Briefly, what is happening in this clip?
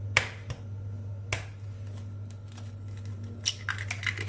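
An egg being cracked: two sharp taps of the shell against a hard edge.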